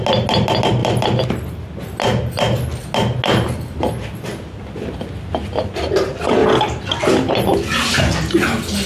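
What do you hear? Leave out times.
A metal rod tapping the mechanical seal's seat down into a Tullu water pump's cast-iron seal housing. There are a few single taps.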